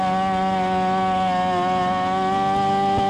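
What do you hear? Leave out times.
Garden pulling tractor's engine pulling a weighted sled: it idles, revs up and down a few times.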